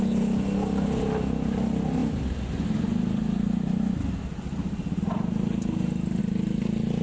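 Motorcycle engines running at low speed close by, the engine note dropping briefly about three times.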